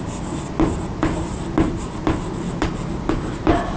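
Chalk writing on a chalkboard: a run of sharp taps and short scrapes, about two a second, as letters are written.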